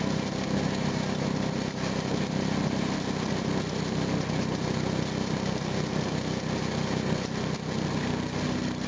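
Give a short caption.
Kemp chipper-shredder running steadily on its small gas engine, a dense even machine noise while branches are fed into the hopper.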